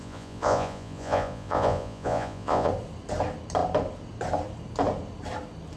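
Spatula knocking and scraping against a metal kadai while stir-frying noodles: a quick series of sharp strikes with a short metallic ring, two or three a second, starting about half a second in.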